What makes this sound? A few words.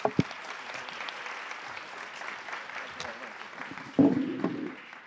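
applause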